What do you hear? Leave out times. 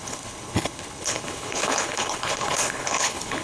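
Gallon zip-top plastic bag crinkling faintly in scattered short rustles as it is held open and handled.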